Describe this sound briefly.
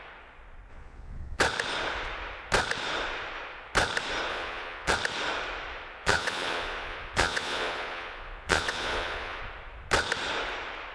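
CZ 512 semi-automatic rifle in .22 WMR firing ten shots.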